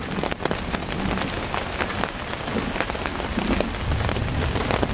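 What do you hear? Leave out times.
Steady heavy rain pattering on a tarp shelter.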